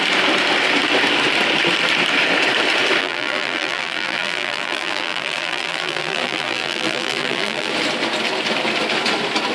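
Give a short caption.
Bachmann S100 0-6-0T model tank locomotive hauling coaches on a model railway layout: a steady motor whirr with fine rapid clicking from the wheels on the track.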